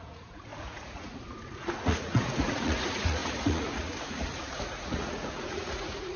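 A swimmer's freestyle kicks and arm strokes splashing in a swimming pool: churning water with irregular slaps, starting about one and a half seconds in.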